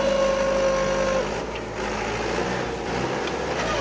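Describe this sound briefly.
Mahindra 475 DI tractor's diesel engine labouring under heavy load in soft mud.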